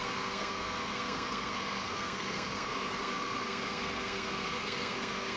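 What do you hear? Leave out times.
Large shell boiler's forced-draught burner running: a steady drone with a constant high whine over a hiss.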